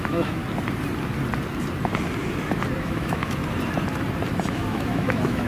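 Footsteps on a paved sidewalk, irregular sharp clicks about two a second, over steady street noise, with passers-by talking.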